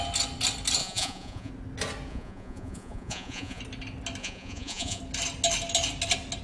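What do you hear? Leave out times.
Small stainless-steel parts and screws of a tea bag machine's bag-forming part clicking and clinking as they are fitted and the screws started by hand: quick light metallic clicks in two spells.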